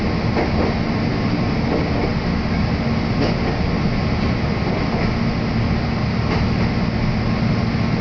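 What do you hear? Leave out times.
Steady running noise heard inside a Meitetsu electric commuter train car: an even rumble of wheels on rail with a low hum, continuing as the train reaches a station.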